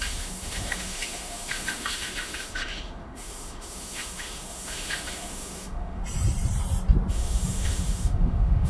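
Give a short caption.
Aerosol spray-paint can hissing in many short bursts.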